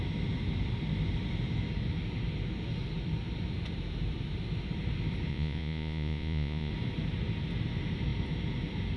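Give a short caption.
Steady roar of an airliner's engines and airflow as heard inside the passenger cabin on the approach to landing.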